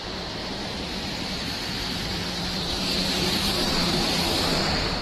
Sound effects > Vehicles
tampere bus1
bus passing by near Tampere city center